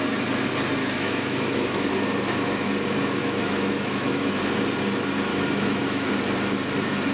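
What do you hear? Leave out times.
Cooling blower of an air-cooled argon-ion laser (ALC68) running steadily: a loud, even rush of air with a hum underneath that throbs slightly.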